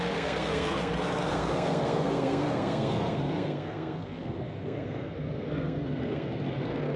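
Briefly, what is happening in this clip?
Supercharged V8 racing hydroplanes at full throttle, engines running loud over the rush of spray as they pass.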